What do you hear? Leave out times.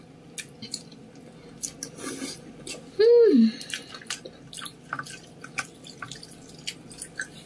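Close-up eating sounds: wet chewing and mouth smacks on a fried battered eggplant fritter and spicy ramen noodles, with many small clicks.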